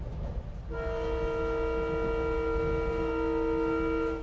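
Train air horn sounding one long chord of about three and a half seconds, starting about a second in, over the steady low rumble of a train.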